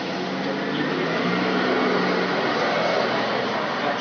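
A road vehicle, likely a large one, passing outside: engine and road noise that swells to its loudest about halfway through and then eases off.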